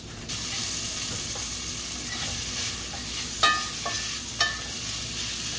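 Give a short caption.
Vegan sausages and king oyster mushrooms sizzling in a hot cast iron pan, with a few knocks and clatters of the lid and utensils as food is tipped in and stirred.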